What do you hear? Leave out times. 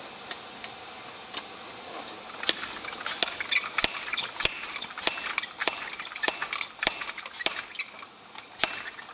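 Irregular metal knocks and clinks of tongs and steel against the anvil.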